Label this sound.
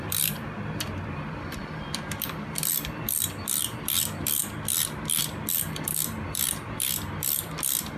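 ratchet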